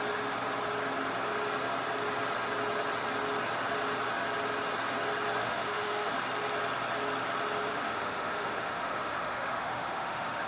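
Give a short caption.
Kearney & Trecker milling machine running steadily while a Tungaloy carbide face mill takes a light skim cut across a cast iron fixture plate.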